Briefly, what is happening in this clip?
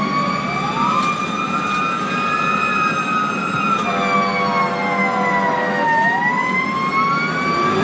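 Fire engine siren heard from inside the cab.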